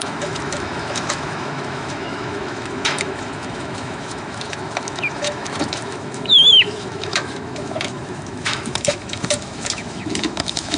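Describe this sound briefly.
Young Cochin chickens pecking at a feed dish.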